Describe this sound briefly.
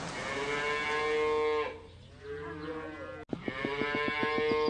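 Cows mooing several times over a steady hiss of rain.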